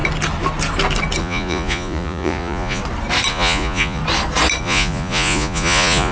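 Wooden chopsticks clicking and scraping against a ceramic bowl as food is pushed into the mouth, with eating mouth sounds and a short slurp near the end.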